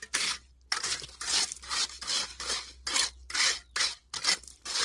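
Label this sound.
shovel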